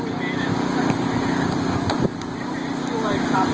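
Steady hum of the electric blower that keeps an inflatable basketball game inflated, with a couple of dull knocks of basketballs striking the inflatable. Voices come in near the end.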